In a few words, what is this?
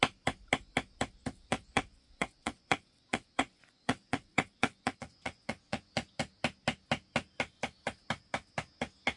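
cleaver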